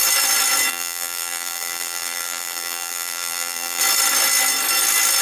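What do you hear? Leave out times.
Birds chirp.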